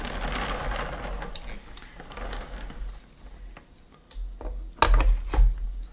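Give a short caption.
Handling noise from a large collectible statue's arm being fitted onto the figure. A short stretch of rustling comes first.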